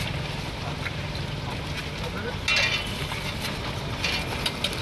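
Street-stall ambience: a steady low rumble of traffic, with one sharp metallic clink of steel serving utensils against a pot a little past halfway.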